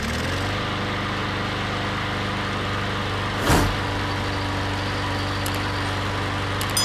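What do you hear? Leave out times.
Briggs and Stratton engine on a walk-behind lawn mower, pull-started after its plastic carburetor was cleaned of a clog.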